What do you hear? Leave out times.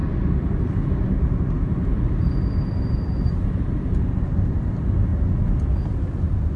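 Inside a moving car's cabin: a steady low rumble of engine, tyres and road noise while driving in traffic.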